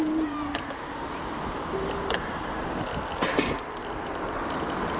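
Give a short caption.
Street and traffic noise during an electric scooter ride, with a steady rumble of road and wind noise.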